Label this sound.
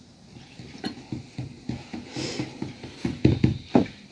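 rolling pin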